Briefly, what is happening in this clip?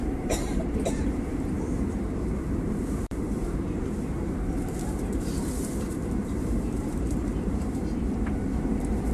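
Seoul Subway Line 9 train running through a tunnel, heard from inside the car.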